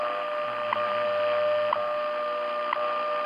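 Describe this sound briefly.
WWV time signal received on 10 MHz shortwave through a radio's speaker.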